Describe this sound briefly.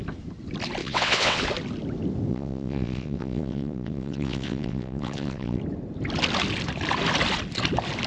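Wind on the microphone and choppy water slapping a kayak hull, with repeated sharper splashes.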